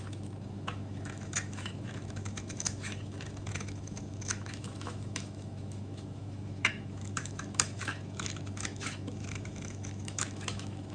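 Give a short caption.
A utility-knife blade shaving a bar of dry, varnished soap: irregular crisp crackles and snaps as the brittle shavings break away.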